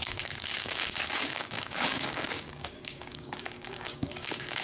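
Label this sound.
foil wrapper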